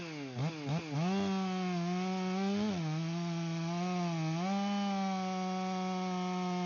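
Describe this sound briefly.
Stihl MS 661 C two-stroke chainsaw idling steadily, with two sharp knocks as logs are set down.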